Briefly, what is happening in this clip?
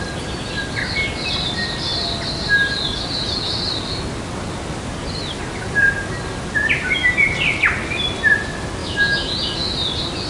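Several birds singing.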